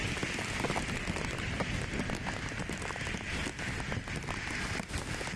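Heavy downpour: a dense, steady hiss of rain with many sharp ticks of drops, over a low rumble of travel on a wet road.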